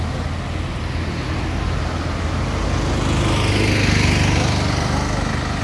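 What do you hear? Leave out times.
Road traffic going by close at hand, with auto-rickshaws, cars and a van under a steady low engine drone.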